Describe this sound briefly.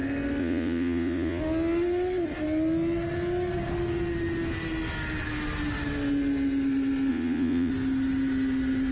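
A 2016 BMW S1000RR's inline-four engine pulling hard on track.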